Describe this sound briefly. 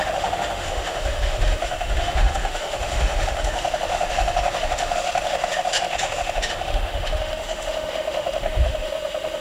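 Boeing 737-800's CFM56 turbofan engines running at low thrust with a steady droning buzz and a low rumble as the airliner lines up on the runway for takeoff. Faint high clicks are scattered throughout.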